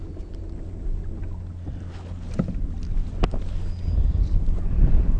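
Wind buffeting the microphone on a moving kayak: a steady low rumble that grows stronger in the second half, with a few sharp clicks about two and a half and three and a half seconds in.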